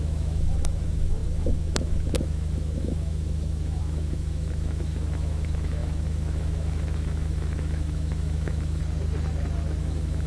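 Steady low electrical hum, with three sharp clicks in the first two and a half seconds.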